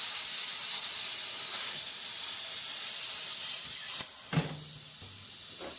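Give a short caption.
Plasma cutter cutting through a car's sheet-metal floor, a steady hiss of arc and compressed air.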